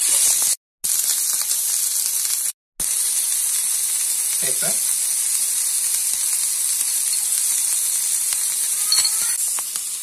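Sliced onion, bell pepper, banana chili and curry leaves sizzling steadily in hot oil as they are stir-fried with a wooden spatula. The sound cuts out twice briefly in the first three seconds.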